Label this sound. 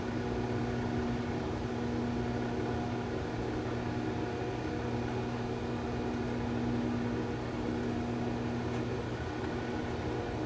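machinery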